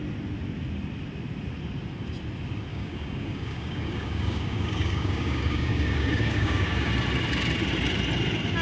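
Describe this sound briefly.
CC 203 diesel-electric locomotive rumbling as it slowly hauls a passenger train past.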